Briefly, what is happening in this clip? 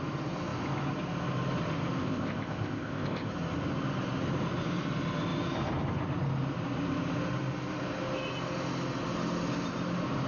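Caterpillar 330F tracked excavator's diesel engine running steadily.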